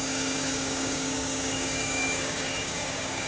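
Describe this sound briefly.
Mazak Nexus 4000-III CNC horizontal machining center running: a steady machine whir and hum with several held whining tones.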